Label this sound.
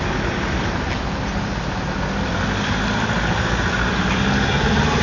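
vehicle engine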